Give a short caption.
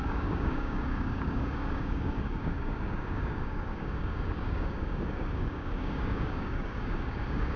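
Honda XRE300's single-cylinder engine running under way, with steady wind rush over the microphone.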